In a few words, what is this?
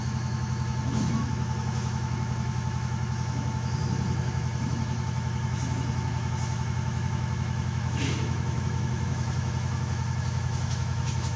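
motor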